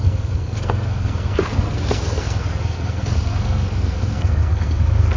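Side-by-side buggy's engine running steadily, heard from inside the cab as it pushes along an overgrown track, with branches scraping and knocking against the windscreen and frame several times.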